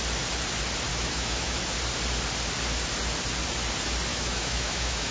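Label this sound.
advance beep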